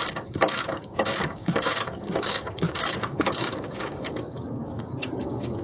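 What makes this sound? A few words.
ratchet wrench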